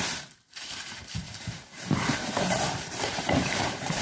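Plastic packaging wrap crinkling and rustling as it is handled and pulled from a cardboard box, with a few sharp clicks and knocks. It drops out briefly about half a second in.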